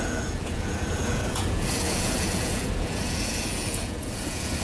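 Steady rustling, rubbing noise close to the microphone, brightest in the middle and fading near the end.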